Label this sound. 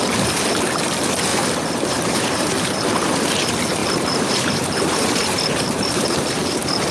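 floodwater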